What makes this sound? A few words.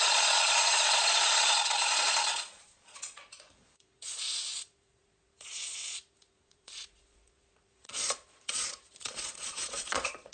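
ratchet wrench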